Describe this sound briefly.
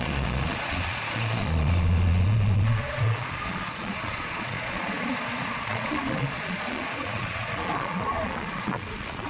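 JCB 3DX backhoe loader's diesel engine running as the machine works.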